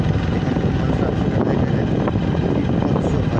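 Motorbike engine running at a steady cruising speed, mixed with road and wind noise.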